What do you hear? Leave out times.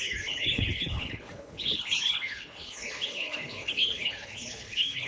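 Many caged red-whiskered bulbuls singing and chirping at once in a dense, overlapping chatter.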